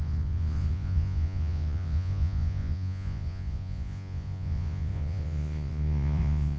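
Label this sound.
car engine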